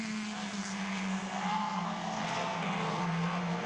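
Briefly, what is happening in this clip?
Several Super 4 late model stock cars racing on a short oval track, their engines running hard together, with pitch rising and falling as the cars work through the turns.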